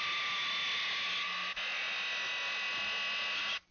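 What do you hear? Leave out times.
Sawmill circular saw whining steadily through a log: a loud hiss under several held high-pitched tones.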